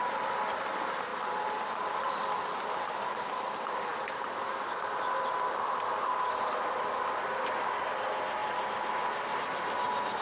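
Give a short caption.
Steady drone of vehicle engines and traffic, holding faint steady tones throughout, with a few faint clicks.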